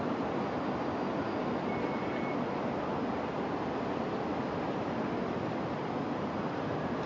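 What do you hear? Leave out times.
Hong Kong Light Rail car rolling slowly toward the camera and into a curved junction over a steady rushing noise.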